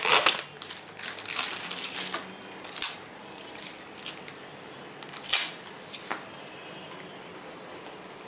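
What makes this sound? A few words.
plastic wrap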